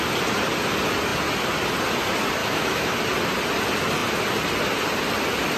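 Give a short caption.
Heavy tropical rain falling on rainforest foliage, a steady, even hiss with no breaks.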